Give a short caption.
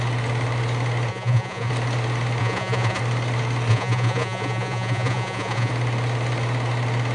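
Film projector running steadily during playback of silent 8mm home movies: a constant motor hum with a mechanical whir that does not change.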